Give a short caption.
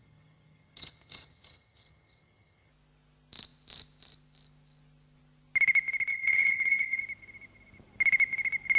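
Recorded insect calls: high-pitched chirps in small groups, each group dying away.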